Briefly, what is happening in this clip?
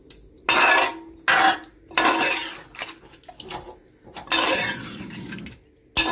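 Steel spoon stirring chicken curry in a metal pot, scraping against the pot in several separate strokes.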